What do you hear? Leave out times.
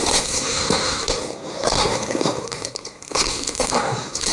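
Plastic shrink-wrap on a trading-card box being slit and torn off, crinkling with many sharp crackles.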